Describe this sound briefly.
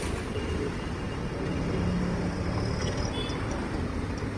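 Street background noise.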